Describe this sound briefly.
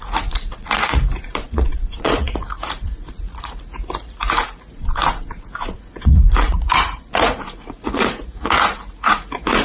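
Crunching and chewing of a block of Valuyki chalk coated in wet chalk paste.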